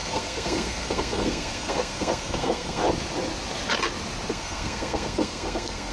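Fingernail rubbing back and forth over typewriter carbon paper taped onto a stamped chassis number, a run of short irregular scratching strokes, with a sharper click about three and a half seconds in.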